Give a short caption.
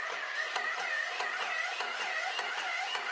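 Airless spray gun of a Graco Aspro 6000 putty sprayer spraying thinned putty through a 39 tip.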